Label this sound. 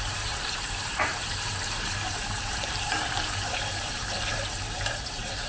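simmering sauce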